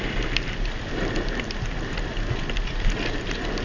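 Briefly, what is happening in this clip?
Riding down a ski slope: a steady hiss of snow sliding under the rider, with scattered small crackles and a low wind rumble on the microphone.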